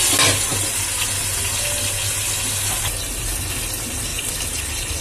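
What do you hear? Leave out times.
Chicken pieces sizzling in hot oil and butter in a frying pan.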